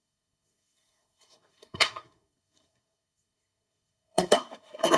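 Tableware handled on a table: a short clatter about one and a half seconds in, then a grey plastic cover set down over a ceramic plate with a quick run of knocks and scrapes near the end.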